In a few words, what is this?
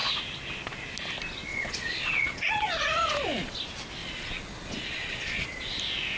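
cat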